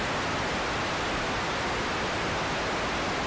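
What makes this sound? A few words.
static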